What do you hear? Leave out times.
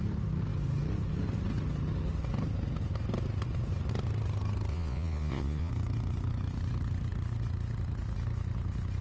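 Quad-bike (ATV) engines running with a steady low rumble. The throttle is opened in short bursts.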